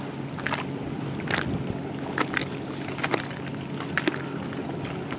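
Small waves lapping against the side of a boat, heard as irregular light splashes and ticks over a faint, steady low hum.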